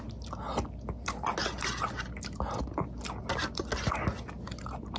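Chewing and crunching a mouthful of Billotte yogurt with its crunchy crunch-ball topping: many short, irregular crunches.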